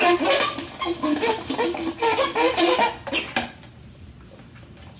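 Plastic straw squeaking in the lid of a Sonic slush cup as it is worked up and down to stir the slush: a run of short squeaks that stops about three and a half seconds in.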